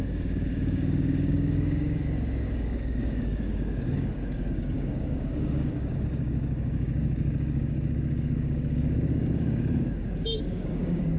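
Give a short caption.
Triumph Scrambler 900's parallel-twin engine running steadily at cruising speed, its pitch rising and falling gently as the throttle is rolled on and off.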